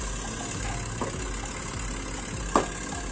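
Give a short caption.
Four sharp metallic clicks, spaced unevenly, as long-nose pliers work the nut of a toggle switch on a washing machine control panel, over a steady low background rumble.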